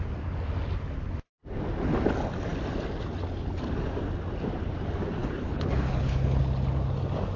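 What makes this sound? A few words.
wind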